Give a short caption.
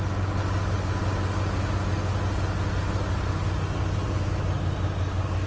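2007 GMC Yukon SLT's V8 engine idling steadily, a constant low hum, shortly after start-up.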